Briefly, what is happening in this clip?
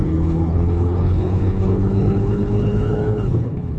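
Dodge Charger SRT Hellcat's supercharged 6.2-litre V8 under hard acceleration, heard from inside the cabin.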